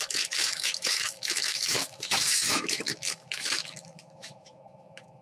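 Foil trading-card pack being torn open, its wrapper crinkling and crackling, loudest about two to two and a half seconds in. It then dies down to a few faint clicks as the stack of cards is pulled out.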